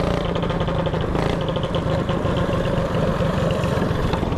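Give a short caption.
Mini bike engine running continuously while being ridden, its pitch shifting with the throttle.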